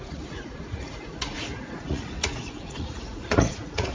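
A spatula stirring sliced onions and green chilies in a nonstick wok-style pan, scraping and knocking against the pan over a faint steady hiss. There are a few sharp clicks after about a second and a half, and the loudest comes near the end.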